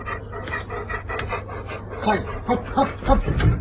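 A large husky-type dog panting in quick, repeated breaths, with a few short higher-pitched sounds in the second half.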